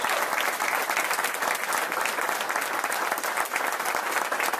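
Audience applauding, many hands clapping at once in a dense, steady spatter of claps.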